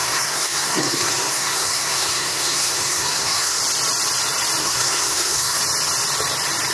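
Bathroom tap running steadily, warm water splashing into the sink and over hands being rinsed.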